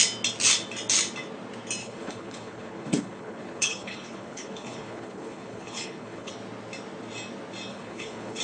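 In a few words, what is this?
wrench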